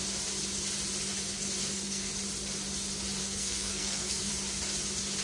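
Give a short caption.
Steady background hiss with a constant low hum underneath.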